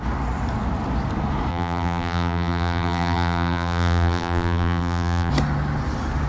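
Steady low rumble of a car's engine running, heard from inside the cabin, with one faint click about five seconds in.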